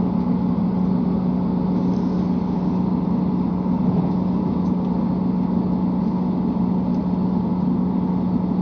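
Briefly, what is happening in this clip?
Inside a Class 158 diesel multiple unit running on the line: the steady drone of the underfloor diesel engine, with one steady hum, over the rumble of the train's running. There are faint clicks now and then.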